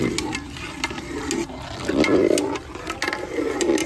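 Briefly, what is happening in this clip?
Long-handled metal skimmer stirring rice in a large metal pot of liquid: repeated clinks and scrapes of metal on the pot's side and rim, mixed with stirring and sloshing in four short bouts.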